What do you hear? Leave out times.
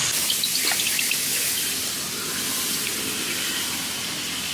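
Outdoor ambience: a steady low hum, with a few short high bird chirps scattered through it.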